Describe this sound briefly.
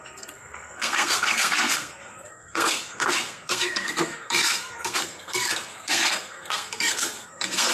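A metal spatula scraping and stirring across a dark metal frying pan as an egg and tomato mixture cooks, in quick, irregular strokes.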